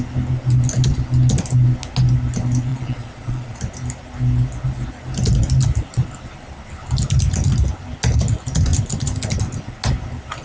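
Computer keyboard keys clicking in irregular runs of typing, with a short pause partway through, over a low steady hum in the first half.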